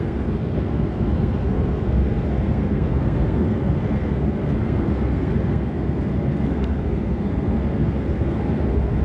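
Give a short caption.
Steady, low-pitched cabin noise inside a Bombardier CRJ900 jet on its descent to land: airflow and its rear-mounted turbofan engines, even and unchanging.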